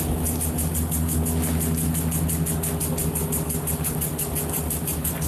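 A steady low mechanical hum, with a fast, even, high-pitched pulsing at about eight beats a second over it.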